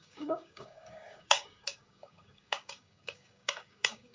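A utensil clicking against a plastic bowl: about eight sharp, separate taps at uneven intervals, starting about one and a half seconds in.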